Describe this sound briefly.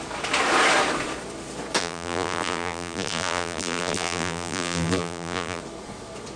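Sugar glider eating Froot Loops at its cage: crunching.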